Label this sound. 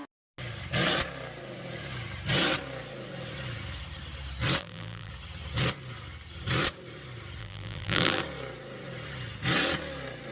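car engine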